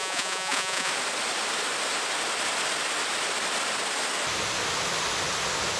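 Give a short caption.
Bull Creek Falls, a 28 ft cascade, rushing steadily.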